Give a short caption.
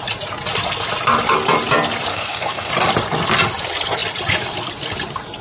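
Tap water running steadily into a sink while dishes are washed.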